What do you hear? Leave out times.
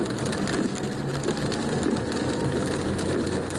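Heavy rain drumming on a car's roof and windshield, heard from inside the cabin, with frequent sharp taps of single large drops and the car's engine running low underneath.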